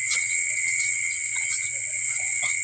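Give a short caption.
Steady chorus of night insects such as crickets, several high continuous trills at once, with faint scattered ticks and rustles.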